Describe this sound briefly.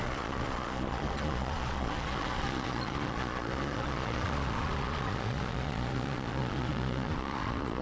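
Motorcycle engine running while riding slowly in town traffic, with road and wind rumble.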